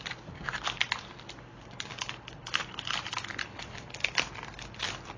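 Foil wrapper of a Pokémon Hidden Fates booster pack crinkling as it is handled and opened by hand, a run of irregular crackles.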